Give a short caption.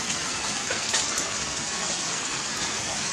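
A steady, even hiss like rain falling, with scattered light ticks over it.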